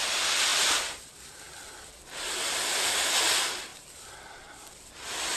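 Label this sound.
breath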